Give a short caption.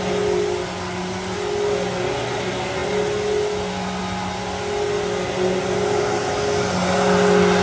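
Riccar Vibrance Classic upright vacuum cleaner running on carpet.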